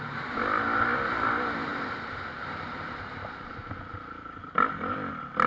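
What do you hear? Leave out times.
Motocross bike engine heard from a camera riding on the bike, revving up and dropping back again and again as the rider opens and closes the throttle around the track.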